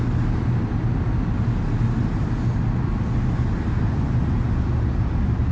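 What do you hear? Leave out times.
Volvo EC300DL tracked hydraulic excavator's diesel engine running steadily as the machine tracks and slews under its own power.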